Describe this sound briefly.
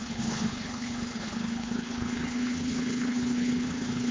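Honda QA50 minibike's small single-cylinder four-stroke engine running steadily at idle, its speed shifting up and down a few times as the throttle is worked.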